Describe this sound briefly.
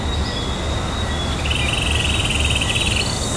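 Rainforest ambience: the steady rush of a waterfall under a continuous insect drone.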